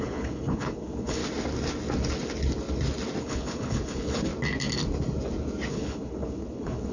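Gloved hands rubbing foil tape down onto a flexible foil-faced duct joint: faint crinkling and rustling with scattered small clicks, and a brief louder crackle about four and a half seconds in.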